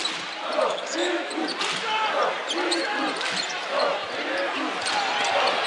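A basketball dribbled on a hardwood court, with a crowd of voices talking in the arena behind it.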